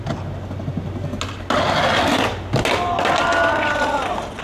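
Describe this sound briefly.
Skateboard on a street spot.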